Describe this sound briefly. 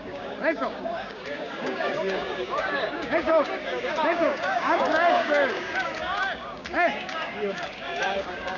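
Players and spectators shouting and calling out, many voices overlapping.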